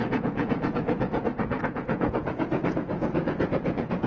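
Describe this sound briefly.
Steam locomotive hauling a train of carriages across a viaduct, its working giving a steady rhythmic beat.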